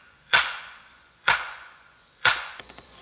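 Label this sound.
axe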